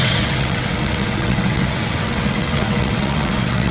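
Liebherr 924 material handler's diesel engine running with a steady low hum as its boom and shear are raised. A brief hiss comes right at the start.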